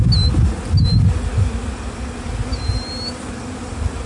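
Honey bee swarm buzzing around an open hive as frames are moved, with short high chirps every second or two. Two low rumbles come in the first second.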